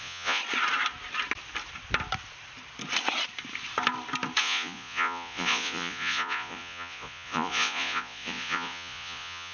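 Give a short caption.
Goat meat and herbs sizzling in a large metal wok while a metal spatula stirs them, scraping and clanking against the pan again and again.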